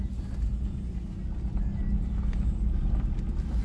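Car driving slowly on a dirt road, heard from inside the cabin: a steady low engine and road rumble.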